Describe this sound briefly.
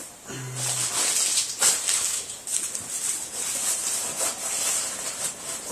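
Newspaper and a small cardboard box crinkling and rustling as paper is stuffed into the box by hand, a dense run of irregular crackles.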